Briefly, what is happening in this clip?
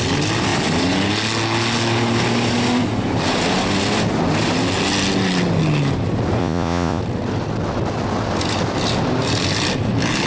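Several demolition-derby van engines revving up and falling back over and over as the vans reverse and charge, with frequent sharp bangs and crunches of the vans hitting each other.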